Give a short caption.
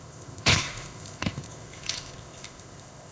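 Hatchet chopping wood.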